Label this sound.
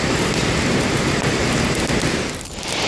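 pouring liquid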